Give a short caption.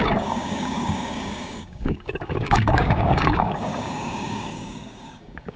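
Scuba diver breathing underwater.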